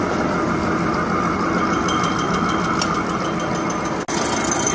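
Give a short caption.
Milling machine running, its face-mill cutter skimming the deck face of a Hyundai Porter II A2 engine's cylinder block flat.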